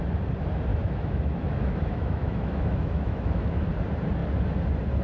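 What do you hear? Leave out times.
A very long train rolling past on a viaduct overhead: a steady, unbroken rumble of wheels and cars.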